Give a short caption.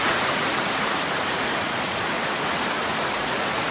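Running water of a shallow rocky stream: a steady rushing hiss.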